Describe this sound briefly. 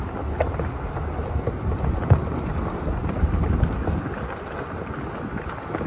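Jeep Wrangler's tyres rolling over loose rock and gravel, with stones crunching and popping under the tread.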